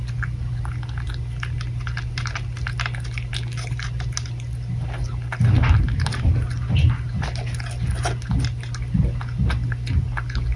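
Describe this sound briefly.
Cat eating from a dish.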